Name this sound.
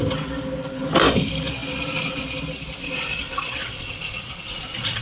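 water spray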